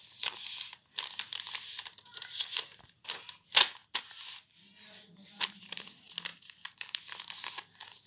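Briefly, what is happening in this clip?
A sheet of paper being folded and creased by hand: irregular rustling and crinkling, broken by short sharp clicks.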